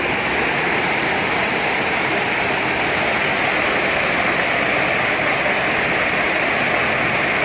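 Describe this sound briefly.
Mountain river water rushing and rippling steadily, a constant even noise.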